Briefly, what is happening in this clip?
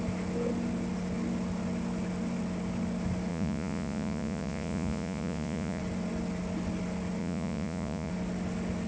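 ATV engine running steadily at road speed, a constant even drone, with wind rushing past the open vehicle.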